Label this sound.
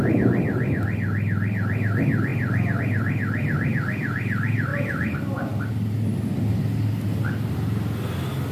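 car alarm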